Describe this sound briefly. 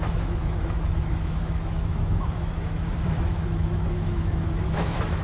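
Wind buffeting the microphone as a steady low rumble.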